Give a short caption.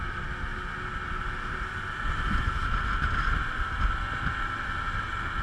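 Rigid inflatable lifeboat under way, its engine running steadily over water and wind noise.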